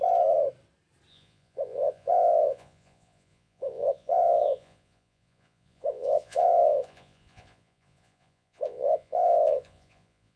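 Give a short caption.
Spotted dove (tekukur) cooing over and over.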